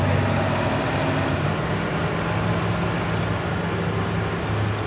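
Diesel engine of a log truck loaded with logs, running as the truck drives slowly past: a steady low drone.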